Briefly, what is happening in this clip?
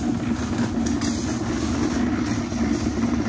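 Engine of a concrete mixer running steadily.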